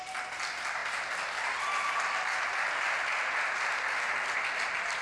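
Audience applauding, starting suddenly and building for a few seconds before easing off.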